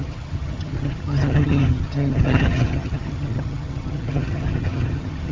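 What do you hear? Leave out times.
Wind buffeting a camera microphone in gusts.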